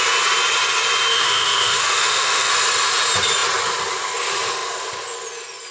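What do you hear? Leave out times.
Electric drill boring a hole up through a car's sheet-metal floor pan. Its motor whine climbs as it gets up to speed, holds steady.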